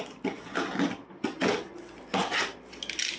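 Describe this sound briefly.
Box cutter slicing the packing tape on a cardboard box: a series of short, irregular scrapes and clicks of blade, tape and cardboard.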